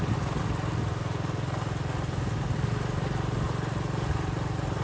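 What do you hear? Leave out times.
Motorbike engine running steadily while riding along a rough dirt road.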